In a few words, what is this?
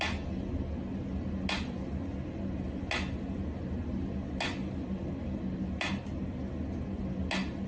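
clicks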